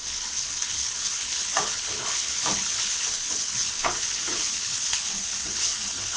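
Diced vegetables sizzling in oil in a nonstick frying pan as a wooden spatula stirs them. The spatula scrapes and taps across the pan every second or so from about one and a half seconds in.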